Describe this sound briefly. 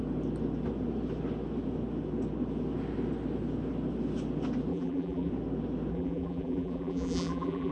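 Toei 12-600 series linear-motor subway car running through the tunnel, heard from inside the car: a steady rumble of wheels and air.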